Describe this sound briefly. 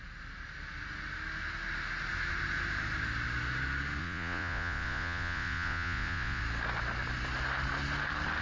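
Honda X4 motorcycle's inline-four engine running under way, with wind noise on the camera microphone.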